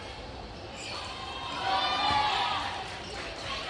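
A badminton rally in a large sports hall: shuttlecock hits and players' footwork on the court. In the middle comes a loud, drawn-out, high pitched sound, voice-like or squealing, rising and falling over about two seconds.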